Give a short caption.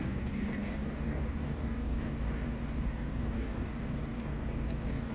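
Car engine and road noise heard from inside a moving car.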